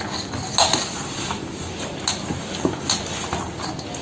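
Hand kneading crumbly rice-flour chakli dough in a steel bowl: faint working of the dough with a few sharp knocks against the bowl, the loudest about a second in.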